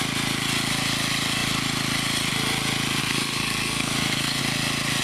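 Small gas-engine garden tiller running steadily as its tines churn through garden soil.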